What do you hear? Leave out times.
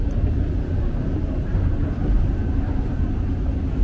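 Subway train running underground, a steady low-pitched noise with no distinct events.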